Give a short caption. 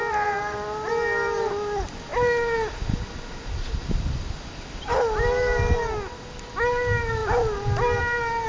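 Ariégeois scent hounds baying in long, drawn-out notes, several calls at a time and sometimes overlapping.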